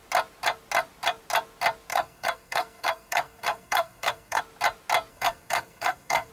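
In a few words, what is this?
ticking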